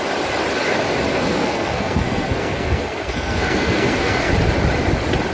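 Small sea waves washing onto a sandy beach, heard as a steady hiss, with wind rumbling irregularly on the microphone.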